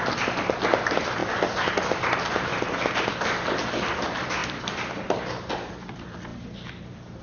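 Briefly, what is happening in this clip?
Audience applauding, many hands clapping.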